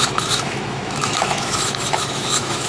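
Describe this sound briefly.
Rough, continuous scrubbing of an abrasive against the inside of a power-window motor's steel housing, sanding off rust, with a few sharp knocks.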